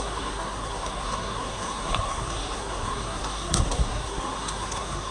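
A few faint, sparse computer keyboard key clicks over a steady electrical hum, with a soft low thump about four seconds in.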